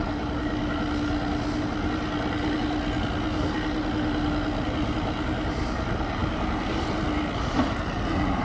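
Outboard motor of a small boat running steadily, a held drone that stops about seven and a half seconds in, over a steady rush of wind and water noise.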